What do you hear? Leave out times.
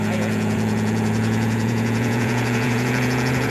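Small helicopter running on the ground with its rotor turning.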